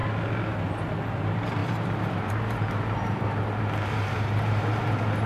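Steady street traffic noise with a constant low hum underneath.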